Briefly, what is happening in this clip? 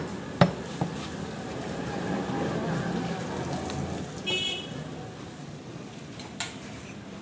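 Heavy meat cleaver chopping meat on a wooden log butcher's block.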